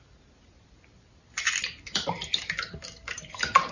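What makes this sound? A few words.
whisk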